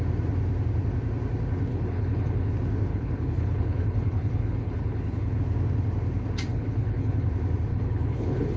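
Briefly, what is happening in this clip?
Steady low rumble of a Shatabdi Express passenger coach running at speed, heard from inside the carriage.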